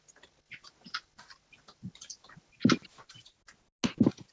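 Scattered small clicks and taps, with a louder knock nearly three seconds in and two more just after four seconds.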